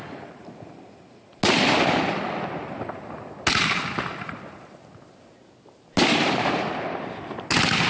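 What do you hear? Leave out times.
Multi-shot consumer firework cake firing aerial shots.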